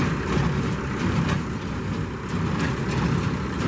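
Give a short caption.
Tractor engine running steadily and driving a Claas Markant 65 conventional baler through its PTO shaft, with a fast, even mechanical clatter over the engine note.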